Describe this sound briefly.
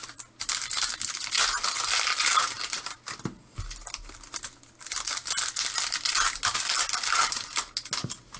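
Trading-card pack wrappers crinkling and tearing open while cards are handled, in irregular bursts of rustling.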